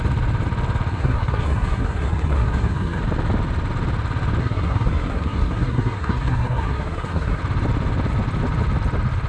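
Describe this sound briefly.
Royal Enfield 500's single-cylinder engine running steadily at low road speed, heard from the bike itself while riding.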